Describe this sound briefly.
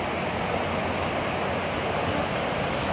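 Steady rushing of a mountain stream running over a rocky bed.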